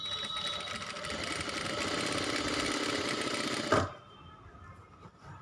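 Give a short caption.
Sewing machine stitching a seam.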